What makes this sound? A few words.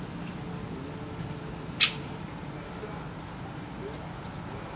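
woodpecker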